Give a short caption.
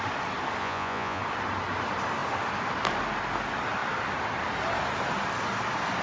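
A steady rushing background noise.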